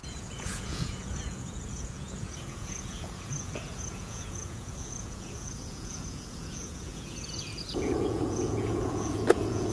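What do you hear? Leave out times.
Insects chirping in a steady, evenly repeating pulse, with a few light clicks and rustles.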